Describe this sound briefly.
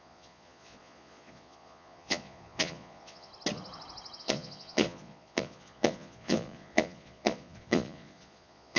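Hatchet chopping bark off an oak log.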